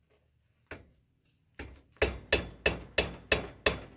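A small hammer tapping a screwdriver set against the lip of a two-stroke engine's case cover: one tap about half a second in, then a quick series of about seven sharp metal taps, roughly three a second. The taps are gently driving the stuck cover off the engine case over the automatic clutch.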